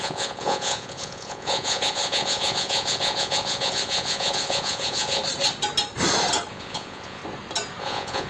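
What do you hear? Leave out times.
Sandpaper rubbed by hand in fast back-and-forth strokes over the painted aluminium panel of a refrigerator freezer box, scouring off the paint around a puncture so the aluminium braze will take.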